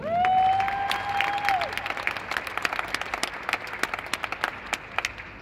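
Audience applauding for a graduate after the name is read, with sharp claps close by. A single long whooping cheer, held at one pitch, rides over the start for about a second and a half. The clapping thins out and dies away near the end.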